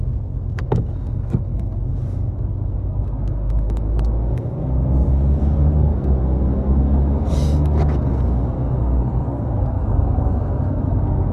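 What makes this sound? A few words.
car interior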